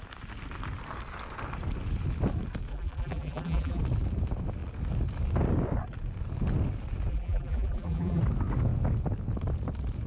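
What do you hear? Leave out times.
Wind buffeting the ride camera's microphone over the rumble, rattles and knocks of a mountain bike riding down a rough dirt trail.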